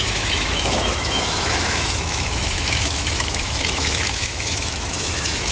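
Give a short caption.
Compost tea pouring from a plastic watering can onto beet leaves and soil: a steady splashing trickle.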